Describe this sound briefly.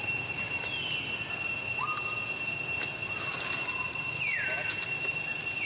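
Steady high-pitched drone of insects, several tones held together without a break. Short chirps that fall in pitch come through now and then, in small clusters.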